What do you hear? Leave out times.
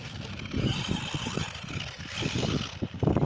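Tamiya TL-01 electric radio-controlled car driving on loose dirt, its tyres scraping and spraying grit; the noise rises and falls as it speeds up, turns and slows.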